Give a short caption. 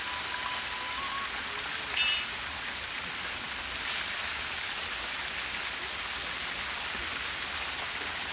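Chapli kababs deep-frying in a large pan of hot oil, a steady sizzle, with a few sharp metal clinks from the spatula and strainer against the pan.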